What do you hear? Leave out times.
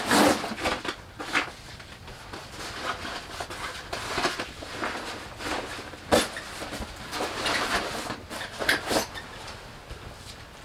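Irregular rustling and handling of a padded sleeping mat being laid out on a metal folding camp cot, with scattered light clicks and knocks.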